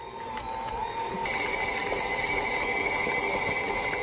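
Electric stand mixer running, its beater whipping mashed potato in a stainless steel bowl: a steady motor whine that builds over the first second, with a higher tone joining about one and a half seconds in.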